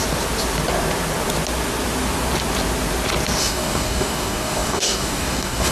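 Camera handling noise: scattered small clicks and ticks over a faint steady hiss, the sharpest click about five seconds in.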